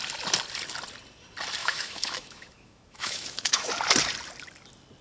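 A hooked bass thrashing at the surface beside a kayak, splashing in three bursts. The last and loudest burst comes about three seconds in, as the fish jumps clear of the water and falls back.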